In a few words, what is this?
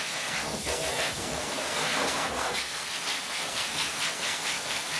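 pet dryer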